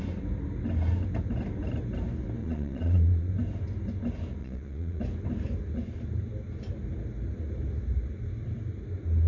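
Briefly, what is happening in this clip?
Camera handling noise as the camera is moved along rough masonry.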